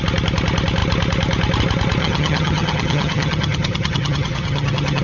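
Tractor engine running steadily with a fast, even knocking beat.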